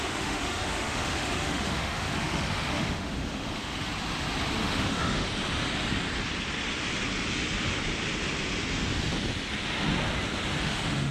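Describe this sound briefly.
Waterfall rushing into its plunge pool: a steady, dense roar of falling water, with wind buffeting the microphone.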